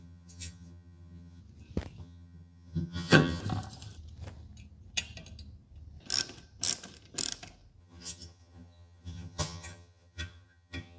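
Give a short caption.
Ratcheting double-drive screwdriver clicking in short irregular runs as small screws and flange nuts are tightened to mount a push-button air valve on a sheet-metal frame.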